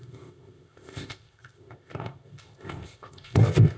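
Scattered light clicks and rustles of things being handled close to the microphone, with a louder double knock about three and a half seconds in.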